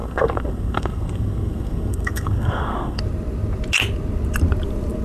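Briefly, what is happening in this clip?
Close-miked wet mouth sounds.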